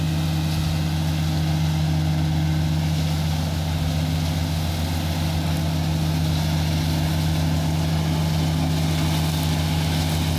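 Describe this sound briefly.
Kubota MX5100DT tractor's four-cylinder diesel engine running steadily under load while it drives a Land Pride flail mower shredding grass.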